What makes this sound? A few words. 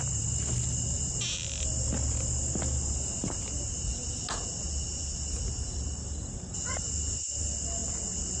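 rooster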